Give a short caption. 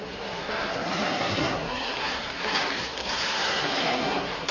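Wind buffeting the camera's microphone outdoors.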